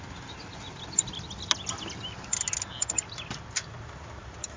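Sharp metallic clicks of a socket ratchet and hand tools on a diesel engine's rocker-arm lock nut as it is worked loose. There is a quick run of ratchet clicks about halfway through, and single clicks before and after.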